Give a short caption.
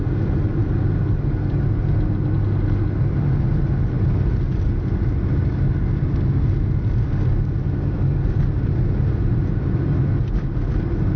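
VW Vento driving at a steady cruising speed on studded winter tyres: a steady low engine and road drone with the hiss of tyre noise, and a few faint ticks from the rough road surface.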